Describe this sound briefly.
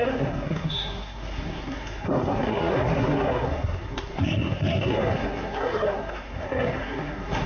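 Indistinct voices talking in a large, echoing hall, with a few thumps.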